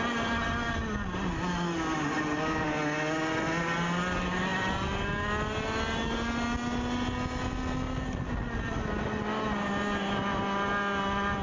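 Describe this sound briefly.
A 1995 Ital Sistem SL21 100cc two-stroke kart engine running flat out on track, heard onboard. Its pitch climbs steadily along each straight and falls sharply each time it lifts for a corner, several times over.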